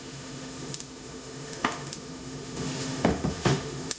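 Pancake batter sizzling steadily in a hot frying pan, with a few short knocks of utensils or dishes about two seconds in and again near the end.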